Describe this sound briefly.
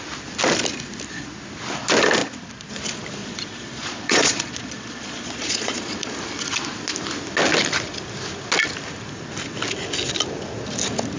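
Pieces of split firewood landing in a wire basket.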